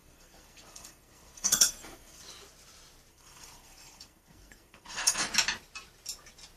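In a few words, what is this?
cutlery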